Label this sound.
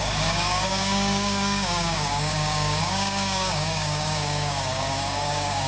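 chainsaw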